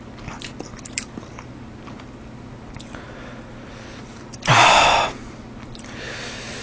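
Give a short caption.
A man's mouth sounds while tasting a fizzy drink: a few small lip smacks and clicks.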